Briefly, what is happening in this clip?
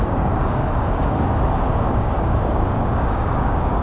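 A car driving along a road, with steady low road and engine noise.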